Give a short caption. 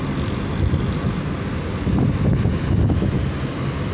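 Steady road noise and engine hum heard from inside a moving car, with other traffic passing close by.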